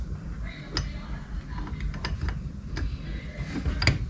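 A few light, irregular clicks and taps of jackhammer parts being handled while grease is worked along the barrel.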